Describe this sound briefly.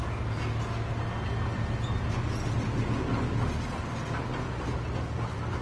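Diesel engine of heavy earthmoving machinery running steadily.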